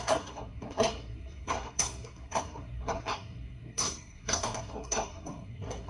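Metal hand tool clicking and clinking against the reversing solenoid's terminal nuts and bolts while cables are fastened. The sharp clicks come irregularly, about one or two clusters a second.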